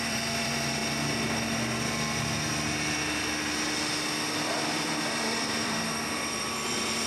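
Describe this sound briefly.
CNC milling machine's spindle running as an end mill cuts a cast gearbox casing: a steady, loud machine whine with high tones, and lower tones that shift a few times.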